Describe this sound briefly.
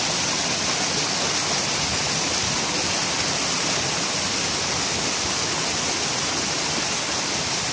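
Waterfall and cascading stream water falling over rocks: a loud, steady rush of water.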